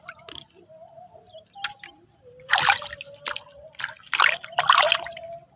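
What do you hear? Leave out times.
Water splashing at the surface of shallow flooded water.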